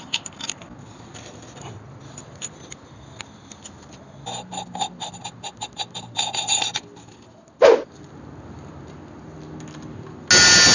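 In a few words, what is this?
angle grinder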